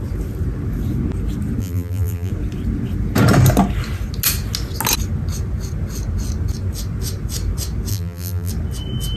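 Small plastic disposable face razor being handled, with a loud rustle about three seconds in and two sharp plastic clicks just after. Then the blade scrapes over the skin in short, quick strokes, about three a second.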